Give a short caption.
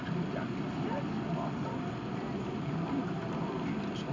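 Steady cabin noise inside an Airbus A380 taxiing before take-off: a constant rumble of engines and air conditioning.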